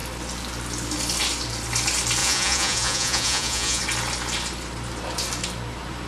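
Water running, swelling about a second in and easing off toward the end, over a steady low hum.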